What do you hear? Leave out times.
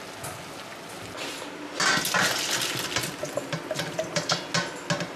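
Boiled cabbage and its cooking water poured from a frying pan into a stainless steel colander in a metal sink.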